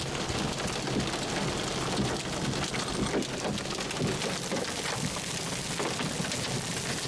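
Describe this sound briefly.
Steady rain hitting a car's roof and windshield, a dense run of drop impacts at an even level.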